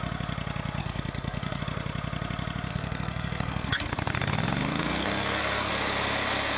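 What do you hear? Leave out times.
Wood-Mizer portable sawmill's gas engine idling.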